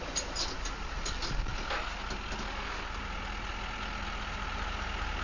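Engine of a heavily lifted pickup truck on oversized wheels running as the truck drives in, a steady low rumble.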